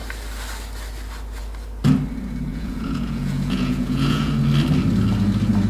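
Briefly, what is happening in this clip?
Techsew 2750 Pro cylinder-arm industrial sewing machine (a Juki 341 clone) stitching a patch onto a fabric hat, its motor and needle running in spells that speed up and slow down.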